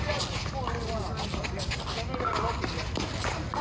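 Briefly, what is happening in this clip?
Tennis ball struck by rackets and bouncing on a hard court during a rally, a handful of sharp pops.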